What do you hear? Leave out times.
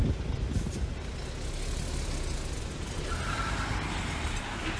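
Engine of a small earthmoving machine, a mini bulldozer or mini dump truck, running with a steady low rumble.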